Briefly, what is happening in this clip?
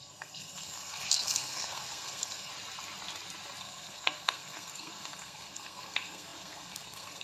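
Besan-battered stuffed chilli (mirchi bhaji) deep-frying in a kadhai of hot oil.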